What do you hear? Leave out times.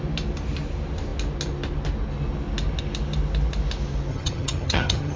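A knife blade scraping and tapping across the blistered, crackling skin of deep-fried pork belly (lechon kawali).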